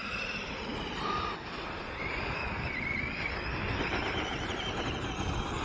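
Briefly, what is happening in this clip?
Radio-controlled trucks driving, their motors whining faintly and rising and falling in pitch, over a steady low rumble of wind on the microphone.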